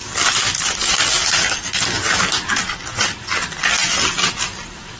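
Small clear plastic bags of diamond-painting rhinestones crinkling and rustling in the hands, in faint irregular bursts.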